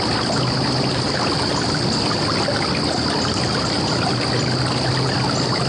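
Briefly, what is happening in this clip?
Steady low hiss with a thin, steady high-pitched whine and a faint hum underneath: background room tone, with a couple of faint ticks.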